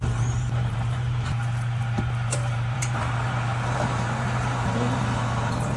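A motor or fan starts abruptly and runs with a steady low hum and a broad whooshing noise, with a few light clicks over it.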